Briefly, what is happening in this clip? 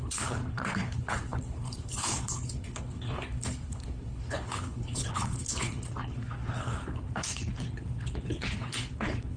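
Close-up chewing of a mouthful of spicy fire noodles, with irregular sharp mouth clicks and smacks spread through it.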